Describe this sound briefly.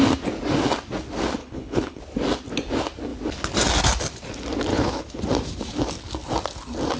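A person biting into and chewing a crumbly, frost-like block of frozen ice, giving a steady run of crunches and crackles with several louder crunches along the way.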